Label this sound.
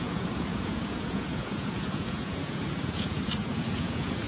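background noise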